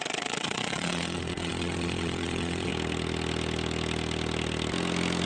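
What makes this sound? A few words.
tractor engine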